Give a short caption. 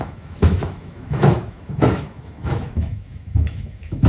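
Footsteps of a person in slippers walking down a carpeted staircase.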